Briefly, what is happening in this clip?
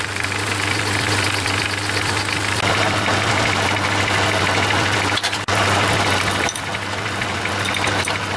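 Metal-turning lathe running, with a steady motor hum under the scraping hiss of a cutting tool taking chips off a small metal part held in the chuck. The sound breaks off and resumes abruptly several times.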